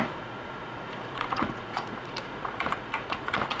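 Typing on a computer keyboard: a single keystroke just after the start, then a run of irregular key clicks from about one and a half seconds in, coming faster toward the end.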